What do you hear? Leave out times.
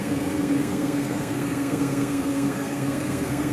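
Compact ring spinning frames running: a loud, steady machine hum with a strong low drone and a haze of hiss from the turning spindles and drafting rollers.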